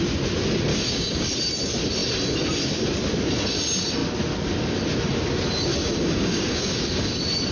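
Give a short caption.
Freight cars and coal cars rolling past on the rails.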